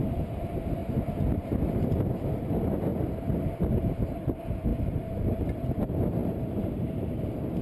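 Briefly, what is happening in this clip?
Wind rumbling on the microphone of a bicycle-mounted camera while riding, mixed with tyre and road noise, steady throughout with a thin constant hum above it.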